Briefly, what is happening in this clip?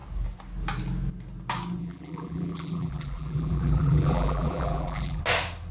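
Plastic calculator case handled and pressed back together: scattered small clicks and rubbing.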